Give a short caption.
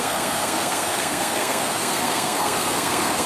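Arching water jets of a bridge fountain splashing down, a steady rush of water that grows slowly louder.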